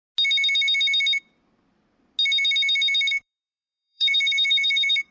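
Mobile phone ringing with an old-style telephone-bell ringtone: three rings of about a second each, two seconds apart, each a fast high trill.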